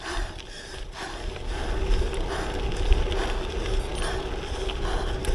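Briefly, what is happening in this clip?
Lauf Anywhere gravel bike being ridden on a gravel road, with a continuous low wind rumble on the microphone, tyre and drivetrain noise, and a faint steady hum.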